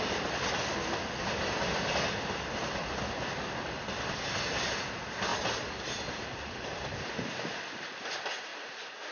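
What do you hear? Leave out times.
Freight train of railway tank cars rolling past, the wheels clattering over the rail joints in a steady, loud rumble.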